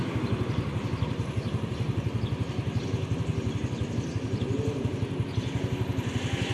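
Motorcycle engine running steadily close by, a fast, even low pulse. Road noise swells near the end.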